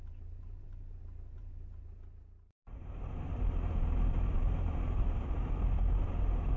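Dashcam car-interior audio. First a steady low engine hum with faint regular ticking about three times a second. It cuts to silence for a moment about two and a half seconds in, then gives way to louder steady engine and tyre noise from a car driving along a highway.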